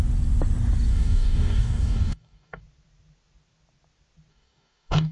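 A loud, steady low rumble that cuts off abruptly about two and a half seconds in. Near the end come two sharp bangs about half a second apart.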